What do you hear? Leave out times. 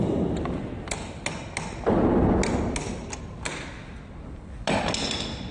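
A hammer striking the metal folding-hinge bracket of an electric scooter's stem.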